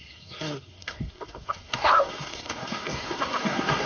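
A person's short startled cry about two seconds in, followed by rough splashing and commotion as a man slips off the bank into the pond while landing a catfish.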